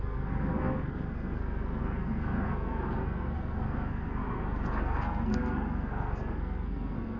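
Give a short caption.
Steady low rumble of a distant engine, swelling and easing slightly.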